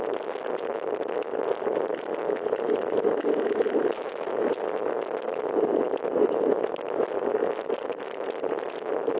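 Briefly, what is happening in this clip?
Wind buffeting a bike-mounted camera's microphone while cycling, a steady rushing hiss with a constant flutter.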